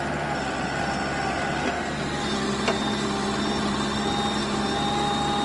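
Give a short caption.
Diesel engine of a JCB 3DX backhoe loader running under work as it digs soil and loads it into a tractor trolley, its engine note shifting as the arm is worked.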